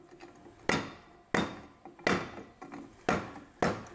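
A hammer tapping the outlet end cap of a motorcycle exhaust silencer down into its sleeve to seat it: five sharp knocks, half a second to a second apart, each ringing briefly.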